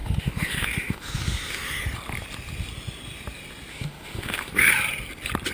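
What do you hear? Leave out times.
Sea water sloshing and lapping against a waterproof camera housing at the surface, with many small crackles and a couple of brief hissy splashes.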